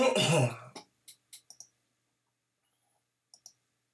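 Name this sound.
cough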